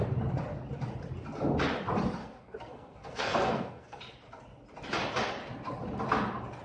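Bowling alley noise: balls rumbling down the lanes and pins clattering, with several irregular knocks and crashes a second or two apart.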